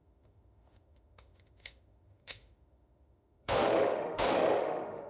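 Two 9mm shots from a Glock 19 pistol fired about three quarters of a second apart. Each is loud and sharp, and their echo fades away over a couple of seconds. Three light clicks come before the shots.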